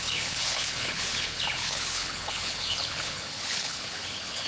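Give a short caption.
Elephant feeding on dry grass: scattered faint rustling and crunching, with a few faint bird chirps behind it.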